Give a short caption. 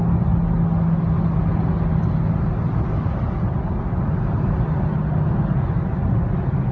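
Steady engine and road noise of a car travelling at highway speed, with a low hum underneath.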